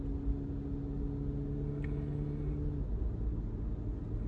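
Car interior noise on the move: a steady low rumble of engine and road, with a steady engine drone that drops away about three seconds in.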